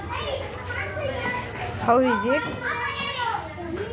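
Young children's voices, chattering and calling out in a high pitch, with one call that swoops down and back up about two seconds in.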